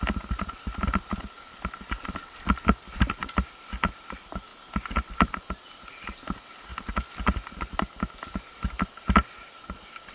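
A mountain bike rattling and knocking as it descends rough, root-strewn singletrack: a dense run of irregular clacks and thuds from the frame, chain and mount over bumps, with a faint steady high tone underneath.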